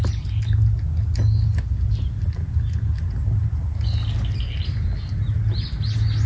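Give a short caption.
Small birds chirping in short high bursts, in several spells, over a steady low hum. Faint clicks of cats eating from bowls come through in between.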